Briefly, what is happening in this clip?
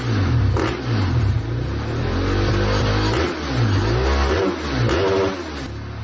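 KTM 450 SX-F single-cylinder four-stroke dirt bike engine running through an FMF Q4 Hex muffler. It comes in suddenly at a steady, loud note.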